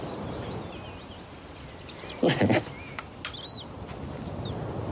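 Small birds chirping faintly in the background, with a brief louder sound about two and a half seconds in and a single sharp click about a second later.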